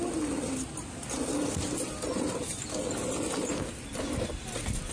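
Hand-milking into a steel pail of frothy milk: soft, irregular spurts of milk as the teats are pulled.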